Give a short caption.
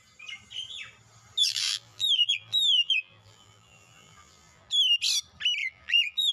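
Oriental magpie-robin (kacer) singing loudly in phrases of rapid down-slurred whistles.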